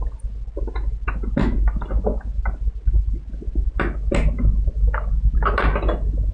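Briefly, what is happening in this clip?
Irregular sharp plastic clicks and light knocks as cable connectors are handled and pushed back onto a desktop computer motherboard's headers.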